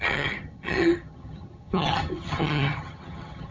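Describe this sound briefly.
A performer's breathy vocal sounds: four short gasps or heavy breaths in two pairs, with a gap between the pairs.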